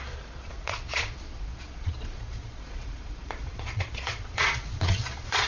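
Sharp plastic clicks and taps from a Samsung Galaxy Core LTE smartphone being handled: a few light clicks as the battery is moved, then a quick run of louder snaps about two thirds of the way in as the back cover is pressed on and its clips catch around the edge.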